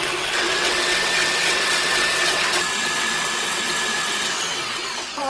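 KitchenAid tilt-head stand mixer running at top speed with a steady motor whine, whipping egg white and hot sugar-gelatin syrup into marshmallow fluff. Near the end the whine falls in pitch and the motor stops.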